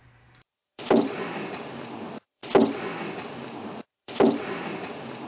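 Recording of a knock on a honeybee hive followed by the colony's hiss, played three times about a second and a half apart. Each time a sharp knock comes first, then a hiss of about a second that cuts off abruptly. The short, sharp, high-pitched hiss is taken as the sign of a colony in a non-swarm condition.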